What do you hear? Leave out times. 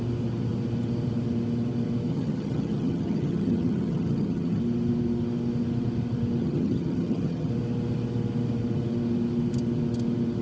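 Twin turbocharged six-cylinder Continental engines and propellers of a Cessna 340 in cruise descent, heard inside the cabin as a steady drone with a slight wavering.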